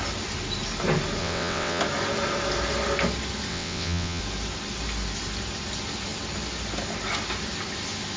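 Pork ribs deep-frying in hot oil, a steady sizzle, with a few light knocks as a wooden spatula stirs and lifts the pieces in the pan.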